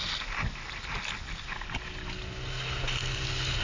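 Fishing boat's engine running under wind and water noise, with a few knocks. About halfway through, its steady low hum comes in more strongly and grows a little louder.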